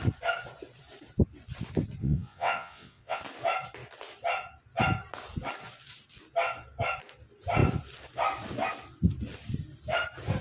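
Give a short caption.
A dog barking again and again in runs of short, fairly high-pitched barks, with pauses between the runs. Underneath, plastic wrapping crinkles and crackles as a parcel is cut open by hand.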